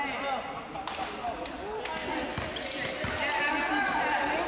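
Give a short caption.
Basketball game sounds in a gym: a ball bouncing, short sneaker squeaks and the shouting voices of players and spectators.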